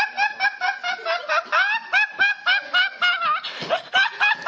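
A young man laughing in rapid, high-pitched, even bursts, about four a second, with a short gasping breath about four seconds in.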